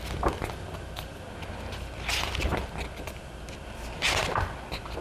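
Paper pages of a softcover picture book being turned by hand: soft rustles, the louder ones about two and four seconds in.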